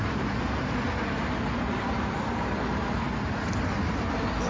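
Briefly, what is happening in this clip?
Steady outdoor background noise: a low rumble with a hiss over it, unbroken throughout.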